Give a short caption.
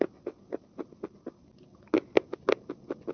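Close-miked crunching of white school chalk being bitten and chewed.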